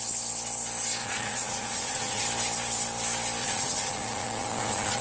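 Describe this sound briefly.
Air compressor running steadily while compressed air hisses from a blow gun, blowing debris out of a small engine's cooling fins so the engine won't overheat.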